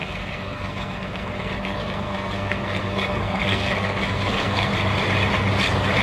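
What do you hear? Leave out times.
A Class 52 'Western' diesel-hydraulic locomotive, with twin Maybach engines, passing at speed with a train of coaches.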